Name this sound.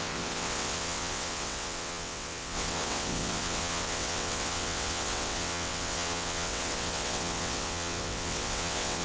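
noise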